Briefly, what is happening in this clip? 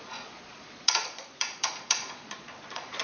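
Quick repeated scraping and rubbing strokes of a hand tool working grime out of the floating bobbins of a motorcycle's front brake disc, which are jammed up with dirt so the disc cannot float.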